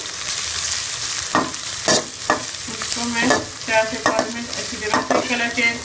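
Chopped chongay frying in ghee in a kadhai with a steady sizzle, while a metal spatula stirs and scrapes them against the pan in repeated strokes.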